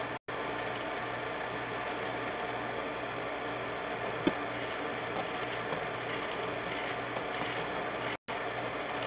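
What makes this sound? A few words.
recording noise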